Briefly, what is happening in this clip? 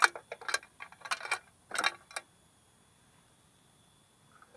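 Clear plastic compartment box being handled.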